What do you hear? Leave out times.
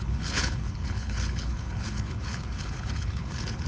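Steady low rumble of wind on the microphone, with a few short sharp sounds.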